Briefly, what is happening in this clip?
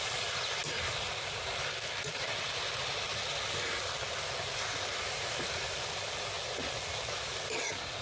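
Chopped wild greens sizzling in hot oil with onion in a kadhai.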